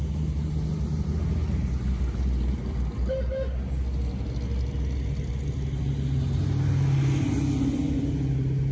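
Classic cars cruising slowly past, their engines running with a deep, steady low note; one car grows louder about six and a half seconds in as it passes close.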